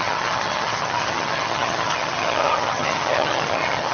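Model trains running on a large layout: a steady whir and rattle of wheels on track, under a background murmur of voices.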